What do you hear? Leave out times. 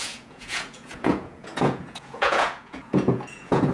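Art supplies being handled and cleared off a desk.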